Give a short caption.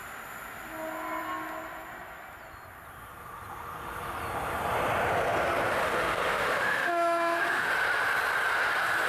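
The rush of an electric passenger train passing close by, with short horn toots.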